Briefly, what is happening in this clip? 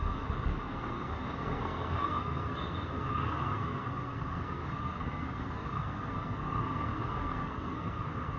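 Motorcycle running at riding speed in city traffic, heard from the handlebars as steady engine, road and wind noise with a steady high hum.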